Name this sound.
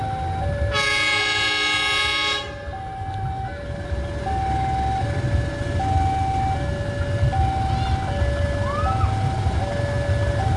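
level crossing alarm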